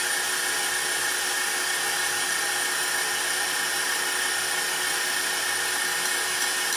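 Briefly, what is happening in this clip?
KitchenAid Professional stand mixer running steadily, its wire whisk whipping egg whites for meringue, with an even motor whine and the whisk swishing through the froth in the steel bowl.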